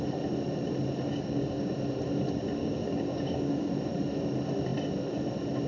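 Steady low hum and hiss of room noise, with a few faint squeaks from a felt-tip marker writing on paper.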